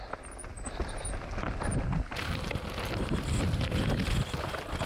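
Forbidden Supernought mountain bike riding down a dirt trail: tyres crunching over dirt and stones and the bike rattling over bumps, with a low rumble of wind on the helmet or bike-mounted camera. The noise gets louder about two and a half seconds in as the speed picks up.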